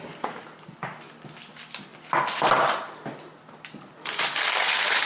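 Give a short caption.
Baking paper crinkling and rustling as a hot brownie tray is taken from the oven and set down.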